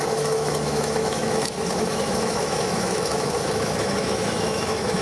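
Running noise of the vehicle carrying the camera as it drives slowly along a road: a steady, dense rattle with engine and road noise.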